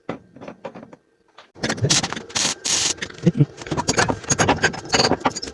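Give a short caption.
Metal parts being handled: a threaded steel rod clicking and scraping against a welded steel housing in a vise.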